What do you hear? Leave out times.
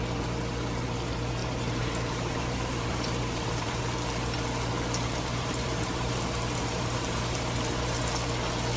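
Hot oil sizzling in a stainless steel pan as folded corn-tortilla potato tacos are laid in and fry.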